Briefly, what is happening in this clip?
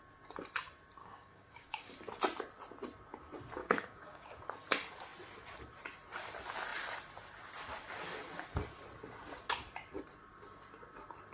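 Close-up mouth sounds of eating by hand: irregular wet smacking and clicking of lips and tongue while chewing meat from an okra stew.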